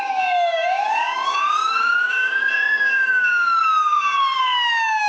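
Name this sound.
siren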